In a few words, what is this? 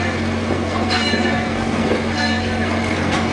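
train cars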